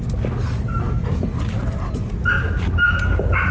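A German shepherd-type dog whining in short, high-pitched whimpers, one faint one about half a second in and several more in quick succession near the end.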